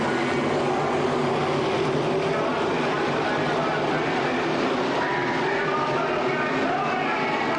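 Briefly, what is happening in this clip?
A field of winged sprint cars racing on a dirt oval, their engines running hard at high revs, the pitch swelling and sagging as the pack goes around the track.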